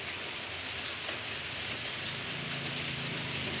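Steady, even hiss of background noise, rain-like, with a low steady hum coming in about two and a half seconds in.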